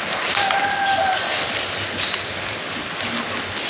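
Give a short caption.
Birds chirping and calling in short, repeated high notes, with a few brief whistled tones.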